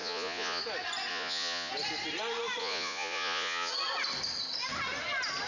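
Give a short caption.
Live basketball game sound in a gym: the ball bouncing on the hardwood floor, sneakers squeaking and players and coaches calling out.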